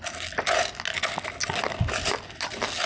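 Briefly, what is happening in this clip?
Raw long-grain basmati rice.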